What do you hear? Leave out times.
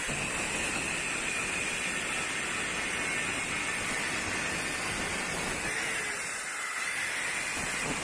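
Angle grinder cutting metal.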